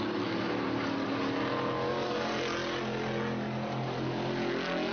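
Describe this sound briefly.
Engines of several racing pickup trucks running hard together, their pitch rising and falling over and over as they accelerate down the straights and lift for the turns.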